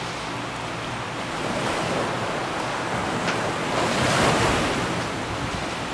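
Ocean waves washing: a steady hiss that swells to a peak about three and a half to four and a half seconds in, then eases off.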